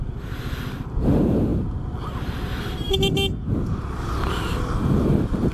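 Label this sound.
motorcycle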